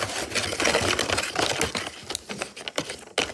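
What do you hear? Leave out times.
Cardboard packaging of a toy RC car being handled and pulled apart: irregular rustling, scraping and tearing of the cardboard insert, with sharp clicks and knocks as plastic retaining clips are pulled off.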